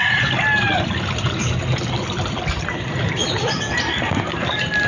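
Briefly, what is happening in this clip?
A rooster crowing.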